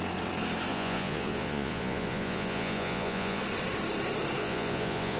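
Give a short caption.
Small engine of a dune buggy running steadily while driving on a dirt road, its pitch shifting a couple of times.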